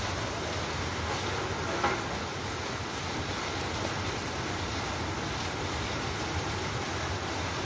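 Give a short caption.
Steady rushing workshop background noise.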